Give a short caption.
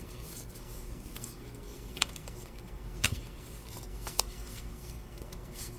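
Cardboard trading cards being flipped through by hand, the cards sliding and snapping against each other in light, crisp ticks.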